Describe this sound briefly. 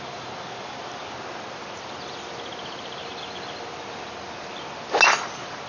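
A golf driver striking a teed-up ball.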